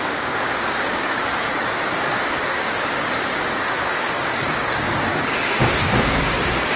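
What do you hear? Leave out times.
Heavy rain pouring onto bare red earth, puddles and grass: a dense, steady hiss.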